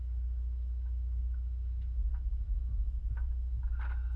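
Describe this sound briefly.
Steady low engine rumble, with occasional faint knocks and clatter over it.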